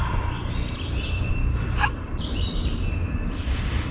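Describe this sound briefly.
Songbirds chirping and singing in short, scattered calls over a steady low rumble.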